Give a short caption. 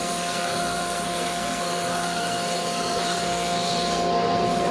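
Table saw running steadily while small wood pieces are crosscut, the blade's tone holding level with the cuts.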